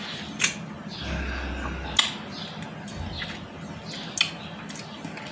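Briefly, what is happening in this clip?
Wet mouth sounds of someone sucking a lemon wedge dry.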